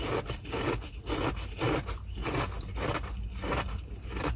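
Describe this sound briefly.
Sonic nugget ice being chewed, a steady rhythmic crunching, broken a few times by louder bursts of the plastic bag rustling and a plastic spoon scooping through the ice.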